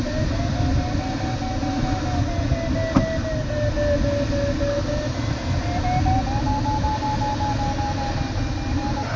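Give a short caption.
Steady airflow noise inside an LS7-WL glider's cockpit in flight.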